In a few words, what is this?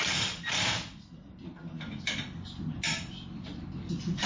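ratchet wrench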